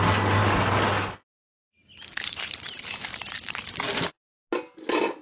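A steady hum that stops abruptly after about a second and a half, followed by gritty crunching and scraping of a sand-and-cement concrete mix in short, separate bursts.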